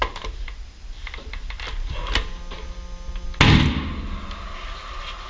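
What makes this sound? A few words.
nail gun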